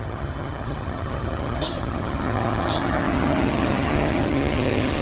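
A heavy bus approaching and passing on the highway, its engine and tyre noise building to a peak midway through, over a deep rumble. Two short hisses cut in about two and three seconds in.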